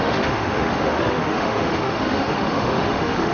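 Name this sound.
siren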